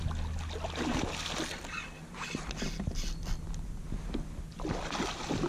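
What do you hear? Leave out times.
A hooked redfish (red drum) thrashing and splashing at the water's surface while it is fought on rod and reel, with scattered clicks and short splashy bursts.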